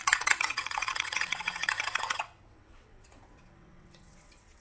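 Eggs being whisked briskly in a glass bowl: a fast run of clicks of the utensil against the glass, which stops about two and a half seconds in.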